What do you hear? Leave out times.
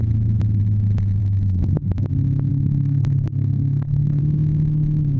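Motorcycle engine running under way, heard from a camera mounted on the bike.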